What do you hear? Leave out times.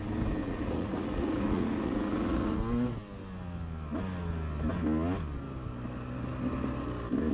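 Dirt bike engine under way, heard from the bike itself, its pitch climbing as it accelerates and dropping back again, over and over.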